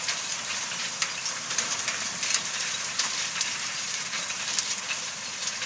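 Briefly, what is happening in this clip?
Tractor-mounted reaper cutting wheat: the tractor engine running under a steady hiss and fine clatter of the cutter bar and cut stalks.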